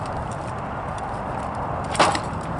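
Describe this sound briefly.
Rattan swords of SCA armored fighters striking shields and armor in a sparring bout: several sharp knocks.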